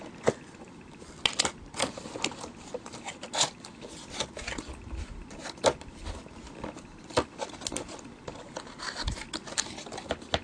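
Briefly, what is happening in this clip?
A cardboard box being opened by hand: packing tape slit and torn, the flaps worked open and the packed tripod slid out, giving irregular sharp clicks, scrapes and crinkles of cardboard and packaging.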